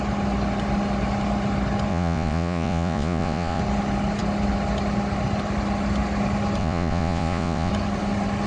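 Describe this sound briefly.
Horizontal directional drilling rig running steadily, its engine and hydraulic drive pushing a steel drill rod into the ground, a constant hum and rumble.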